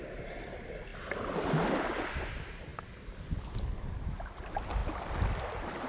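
Sea water washing over the shallows at the shoreline, with wind rumbling on the microphone; a louder wash swells up about one and a half seconds in.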